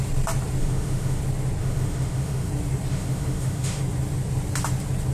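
Steady low mechanical hum, with a few short sharp clicks of a metal spoon against a stainless steel pot as rice stuffing is scooped; the sharpest click is about half a second in, another about four and a half seconds in.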